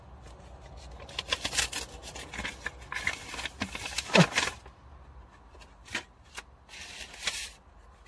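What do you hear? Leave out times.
Paper rustling and crinkling as an envelope is opened and a paper bill handled.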